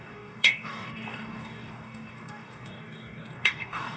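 A utensil knocking twice against a metal wok of milk boiling on a stove, about three seconds apart, each knock ringing briefly, over a steady low hum.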